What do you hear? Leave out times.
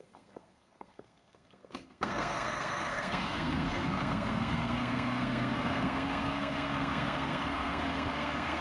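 1979 Johnson 100 hp two-stroke V4 outboard idling while it warms up after a cold start.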